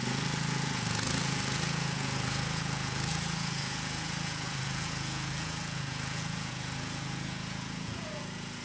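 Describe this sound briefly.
Sears ST16 garden tractor engine running steadily while plowing garden soil, its hum swelling and easing a little as the load changes.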